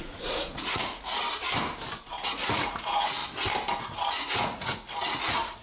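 Long-handled floor scraper scraping and prying wooden carpet tack strips off a bare concrete floor along a baseboard, in rough rasping strokes about twice a second.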